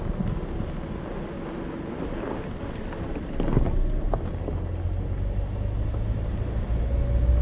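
Vehicle driving along a gravel road: a steady engine and tyre rumble mixed with wind on the microphone, getting louder from about three and a half seconds in.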